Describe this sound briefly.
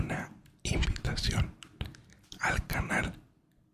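A man whispering in Spanish close to a microphone, in short phrases with brief pauses between them.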